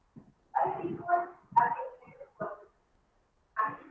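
A dog barking several times in quick succession, starting about a second in.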